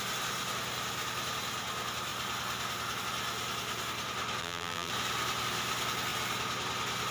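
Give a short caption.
Large vertical band saw running steadily with a constant high whine while a short hardwood log is fed through the blade and sawn into slabs.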